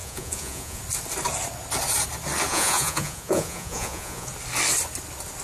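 Rustling and bumping as a fabric-wrapped plastic sump basin is handled and set into a hole, with scattered knocks and the sharpest knock about three and a half seconds in.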